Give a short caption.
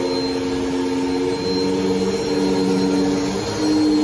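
Upright bagless vacuum cleaner running on carpet.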